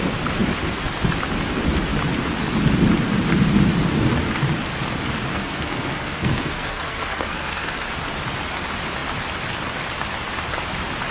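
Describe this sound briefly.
Steady heavy rain with several rolls of thunder rumbling through it.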